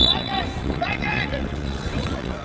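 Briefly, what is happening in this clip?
Scattered shouts and calls of voices across a football pitch, over a steady low wind rumble on the microphone.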